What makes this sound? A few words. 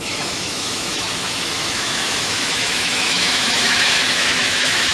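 frying chicken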